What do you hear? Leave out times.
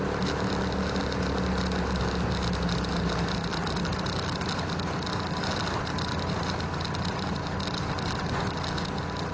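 Rusi Chariot 175 motorcycle tricycle's engine running steadily under way.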